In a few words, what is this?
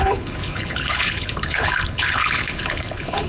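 baby bath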